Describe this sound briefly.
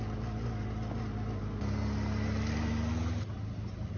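Benelli TRK 502 X's parallel-twin engine running as the motorcycle rides along, with a steady rush of noise over it.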